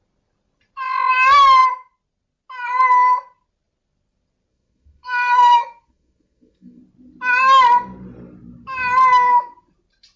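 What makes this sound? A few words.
cat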